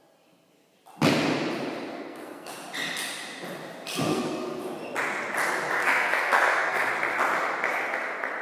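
Spectators clapping and cheering at the end of a table tennis rally, starting with a sudden loud outburst about half a second in and swelling into steady applause over the last few seconds.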